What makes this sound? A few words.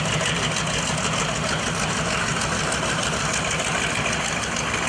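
propeller airplane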